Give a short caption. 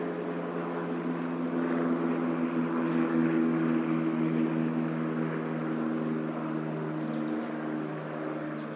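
A passing engine.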